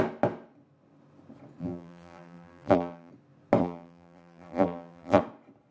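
Buchi dough being kneaded by hand in a glass mixing bowl, with seven sharp knocks at uneven intervals as the bowl and dough are worked against the counter; the first two come close together.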